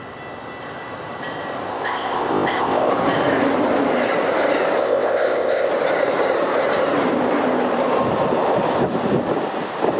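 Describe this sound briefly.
A train passing close by.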